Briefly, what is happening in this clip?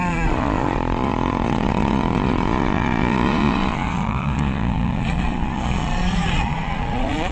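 Motocross dirt bike engine revving hard and continuously, its pitch climbing and dropping again and again as the throttle opens and closes over the track.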